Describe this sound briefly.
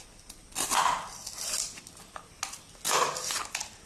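Plastic toy knife knocking and scraping against a plastic cutting board as it cuts a hook-and-loop toy lemon, with three sharp knocks.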